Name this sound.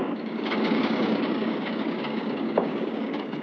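car engine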